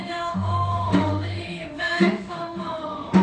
ashia grzesik - pay to be loved, live at mama
the city, the country & me: may 8, 2008
Berlin, Germany, 8 May, 22:37